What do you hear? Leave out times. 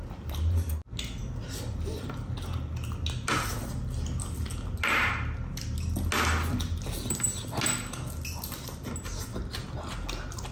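Eating by hand, close to the microphone: wet chewing and lip smacks, with fingers squishing rice and curry against a plate. About five short sharp smacks.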